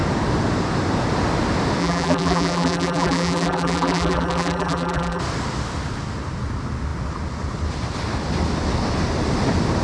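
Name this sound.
ocean surf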